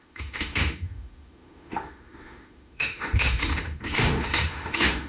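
Metal clicks and scraping from a steel lever linkage on a lathe tailstock being worked by hand with a small hand tool: one click about half a second in, then a quick run of clicks and scrapes in the second half.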